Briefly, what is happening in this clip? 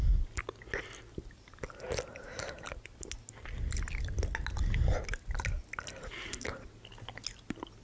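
Close-miked ASMR mouth sounds: an irregular run of wet mouth clicks and smacks.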